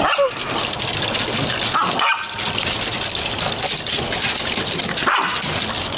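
Small dogs barking: a few short barks spread over several seconds, over a steady hiss.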